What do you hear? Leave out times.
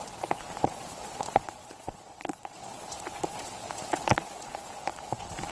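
Heavy rain falling steadily, with many irregular sharp drip impacts close by.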